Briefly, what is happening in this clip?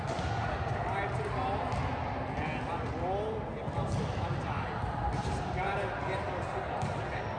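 Volleyballs being hit and bouncing on a sports-court floor in a large, echoing gym.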